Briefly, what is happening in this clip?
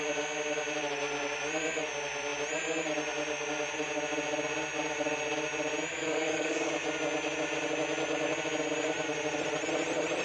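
Brushless motors and 10-inch propellers of an FPV quadcopter in flight, a continuous whine whose pitch rises and falls with the throttle.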